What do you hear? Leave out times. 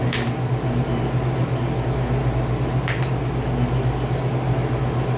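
A cockatoo tapping and rattling a small metal bell held in its beak: two single sharp clicks.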